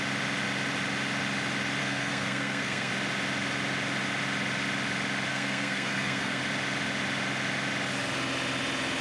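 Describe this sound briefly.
John Deere 2038R compact tractor's diesel engine running with its loader hydraulics pulling up against a chained-down scale.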